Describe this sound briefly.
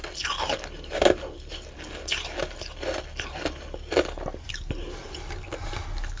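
Chewing a mouthful of powdery, snow-like ice close to the microphone.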